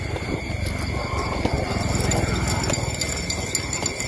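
Three-week-old puppies suckling at their mother, with irregular wet smacking clicks and a few brief small squeaks.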